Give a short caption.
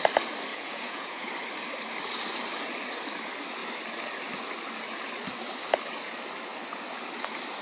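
Steady rushing of floodwater, with a few short sharp clicks of handling close to the microphone.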